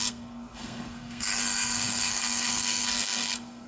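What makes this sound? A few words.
welding arc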